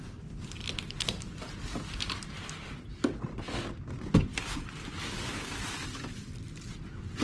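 Plastic wrapping and cardboard packaging rustling and crinkling as parts are lifted out of a monitor's shipping box, with a few sharp knocks, the loudest a little under four and a half seconds in.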